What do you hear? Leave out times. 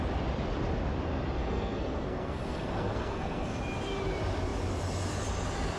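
Empty autorack freight cars rolling past at speed: a steady loud rumble of steel wheels on rail.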